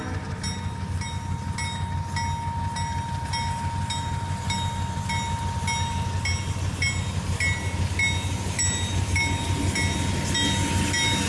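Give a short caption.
GE B23-7 diesel locomotive drawing near.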